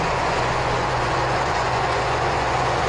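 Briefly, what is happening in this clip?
Diesel engine of a John Deere cable skidder running as the machine works.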